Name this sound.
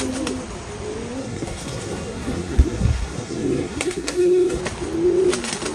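dove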